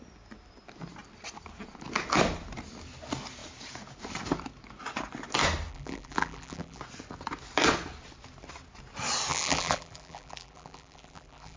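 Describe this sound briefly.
Cardboard shipping box being opened by hand: packing tape torn off and flaps pulled open, in a string of scrapes, rustles and rips.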